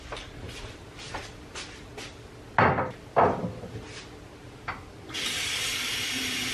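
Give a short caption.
Glass vases set down and knocked on a kitchen countertop.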